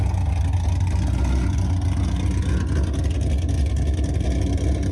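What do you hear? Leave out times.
Ford Mustang GT's 5.0 L V8 idling loudly through catless headers, an X-pipe and a Roush exhaust: a steady, deep rumble.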